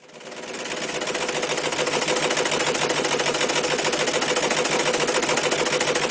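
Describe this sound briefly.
Vintage electric sewing machine running at speed, its needle stitching through thick cotton webbing, in a rapid, steady mechanical chatter.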